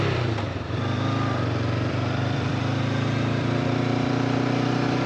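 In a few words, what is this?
motorcycle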